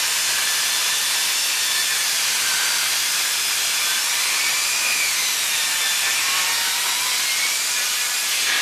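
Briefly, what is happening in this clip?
Table saw ripping a Douglas fir board at an angle, a steady blade-through-wood noise with a whine that wavers up and down over it.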